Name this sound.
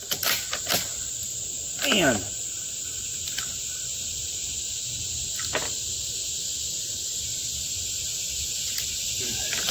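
rifle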